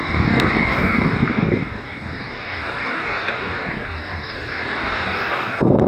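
Wind buffeting the microphone over a steady rush of water along a sailing yacht's hull while it is under sail. The wind rumble comes in gusts at first, then gets suddenly much louder near the end.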